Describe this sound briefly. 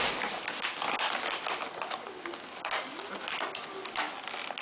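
Irregular clicks and taps of small fingers handling the stiff plastic packaging of a boxed toy truck.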